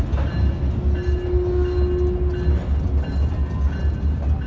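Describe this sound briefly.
Canadian Pacific diesel freight train moving slowly through a yard: a steady low rumble of locomotive and rolling cars that grows louder as the freight cars pass.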